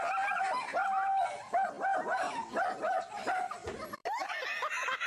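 A dog barking in a fast run of short, high yaps, followed about four seconds in by people laughing.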